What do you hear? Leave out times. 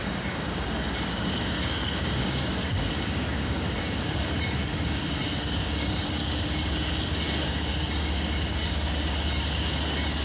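Freight train's diesel locomotives approaching slowly, engines running with a steady low rumble that grows gradually louder as the train comes closer.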